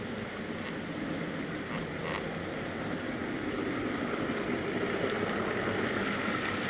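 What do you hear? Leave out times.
Model freight train's wagons rolling past close by on the layout track: a steady rolling clatter of small metal wheels on rails that grows gradually louder.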